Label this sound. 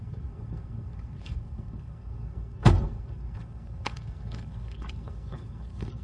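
car door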